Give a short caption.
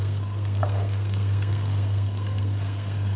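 Sambal chili paste sizzling and frying in oil in a wok.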